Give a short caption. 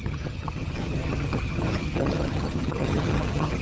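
Mountain bike descending a rough dirt forest trail at speed: wind buffeting the microphone, tyres rolling over dirt and roots, and the bike rattling and knocking over bumps, with a thin steady high whine throughout.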